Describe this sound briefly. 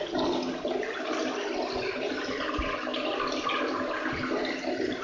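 Wall-hung toilet flushed from its concealed cistern with the wall-mounted flush button.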